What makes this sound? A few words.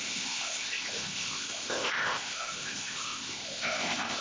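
hiss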